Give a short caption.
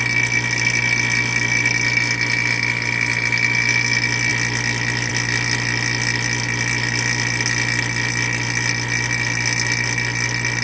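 Small electric vacuum pump running steadily, with a high whine over a low hum, drawing vacuum on a vacuum wiper motor.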